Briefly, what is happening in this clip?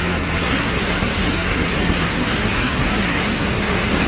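Heavy vehicle engine running steadily at idle: a constant hum with a thin high whine above it.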